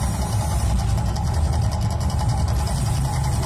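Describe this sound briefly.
Mirage volcano attraction erupting.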